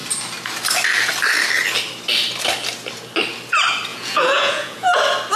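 A man and a woman laughing hard, in a string of short vocal bursts roughly every half second to a second.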